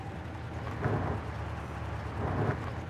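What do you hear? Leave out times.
Vintage GAZ-21 Volga sedan running as it pulls up and stops on a dirt yard, a steady engine-and-tyre noise with a faint hum.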